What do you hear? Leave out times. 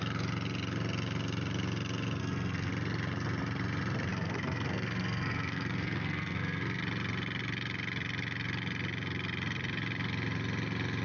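Upright two-cylinder dompeng diesel engine of a wooden river boat running steadily at speed, over a constant hiss of water and air rushing past.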